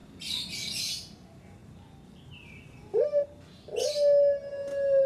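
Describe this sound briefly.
Ringneck dove (puter) cooing.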